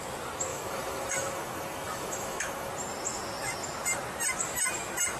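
Pocket slate turkey call, scratched with a striker: two sharp single notes, then a quick run of about five turkey yelps near the end.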